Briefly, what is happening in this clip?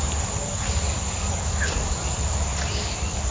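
A few faint clinks of small metal tools and parts being handled, over a steady low hum and a continuous high-pitched whine.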